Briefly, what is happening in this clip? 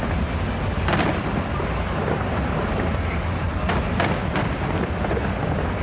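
Aerial fireworks display: a continuous deep rumble of shell bursts.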